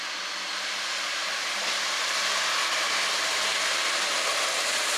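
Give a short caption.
Class 142 Pacer two-car diesel multiple unit passing.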